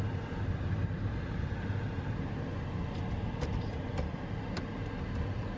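Car engine and road noise heard from inside the cabin while driving: a steady low rumble, with a few faint clicks in the middle.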